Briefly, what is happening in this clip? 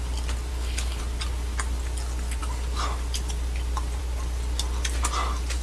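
Macarons being chewed: soft, irregular mouth clicks and smacks, over a steady low hum.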